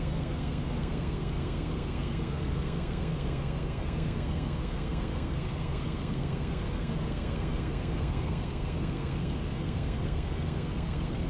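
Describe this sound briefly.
Helicopter running steadily: a constant engine and rotor drone with a strong low hum and a faint high whine, unchanging throughout.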